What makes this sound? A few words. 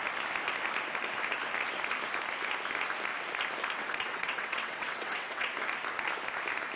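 applause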